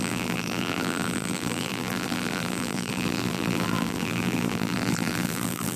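German shepherd panting softly, faint against outdoor quiet, with a few small sharp clicks.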